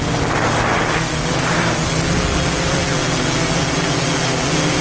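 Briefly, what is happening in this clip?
Multirotor drone's electric motors and propellers humming steadily, heard from the camera carried on the drone.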